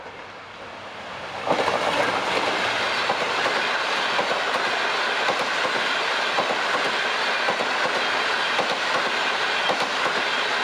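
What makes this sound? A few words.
train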